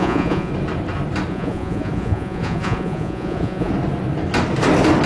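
A 1975 KONE inclined traction elevator car travelling along its inclined track: a steady low rumble with irregular clacks and rattles.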